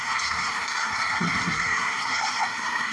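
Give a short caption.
Audience applause: many people clapping steadily.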